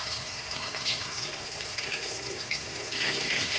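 Fish pieces deep-frying in mustard oil: a steady sizzle with scattered small pops, louder and busier from about two and a half seconds in.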